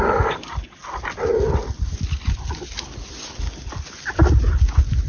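African wild dogs and a hyena squabbling over a carcass: a few short calls in the first two seconds, then low rumbling noise from about four and a half seconds in.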